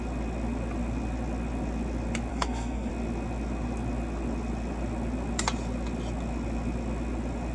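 Steady low hum of background noise, with three faint clicks of a metal spoon against a bowl while eating.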